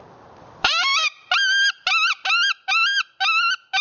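Hand-held coyote mouth call blown to imitate a coyote pup's whine: seven short, high-pitched whines in quick succession, starting about a second in, each rising sharply and then held. It is the distress whine of a hurt pup, used to stop a running coyote or draw it in.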